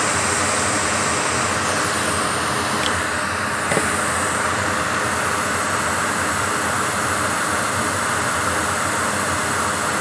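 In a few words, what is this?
background noise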